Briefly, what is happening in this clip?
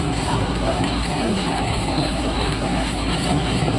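Heavy diesel machinery running: a SANY SY225 crawler excavator's engine and hydraulics working alongside tipper dump truck engines, a loud steady rumble that does not let up.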